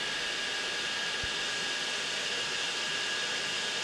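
Cooling fan of the Apolo 300 bar compressor's built-in 220/12 V power supply running steadily: a rush of air with a thin steady whine, the compressor pump itself not yet started.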